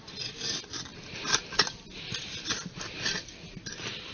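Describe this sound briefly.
Metal mason's trowel scraping and digging into loose, dry earth in a series of short, irregular strokes.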